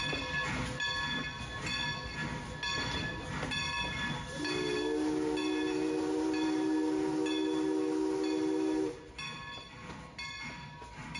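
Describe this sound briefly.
Steam locomotive No. 40's chime whistle blowing the grade-crossing signal: two long blasts, a short one.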